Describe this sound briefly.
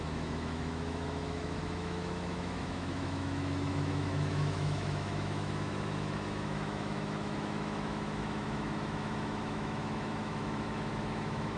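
Scania L113CRL bus's 11-litre six-cylinder diesel engine heard from inside the saloon.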